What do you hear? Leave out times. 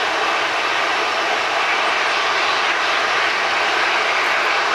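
Jet airliner engines running, a loud and steady roar close by.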